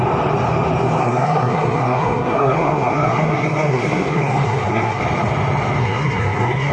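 BTS Skytrain electric train running along the elevated line: a steady rumble of running noise with a motor whine drifting slowly down in pitch.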